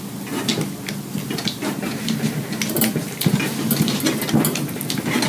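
Tubing cutter being turned around the copper sensing bulb of a TXV to cut it open: faint, irregular clicks and scrapes of the cutter wheel and tool.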